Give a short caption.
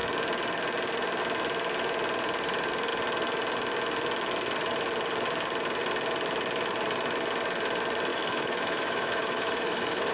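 Steady, unchanging hum and hiss with several constant tones.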